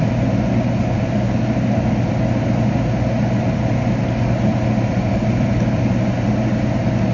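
Steady low mechanical hum with a few held tones, unchanging throughout.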